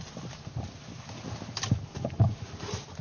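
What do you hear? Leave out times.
Footsteps of people walking through dry scrub on rocky ground: irregular thumps and clicks.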